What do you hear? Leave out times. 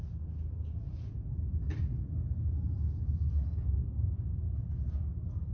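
Metal spoons scraping and tapping against metal pots.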